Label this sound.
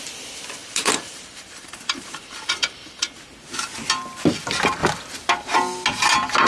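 ratchet wrench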